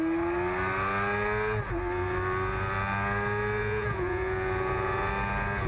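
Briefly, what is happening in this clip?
Onboard sound of a motorcycle engine at track pace, its pitch rising and falling with the throttle through the corners.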